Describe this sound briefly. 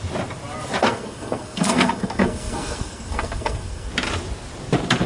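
Red Hilti hard plastic tool case being shut and moved: a few separate knocks and clicks from the lid and case.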